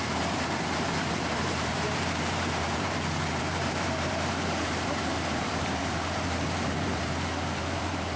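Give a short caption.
Motor launch's engine running steadily as the boat pulls away from the pier and heads out, a constant deep drone with the churn of its propeller wash.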